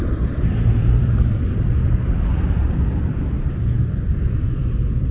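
Steady low engine rumble of road traffic.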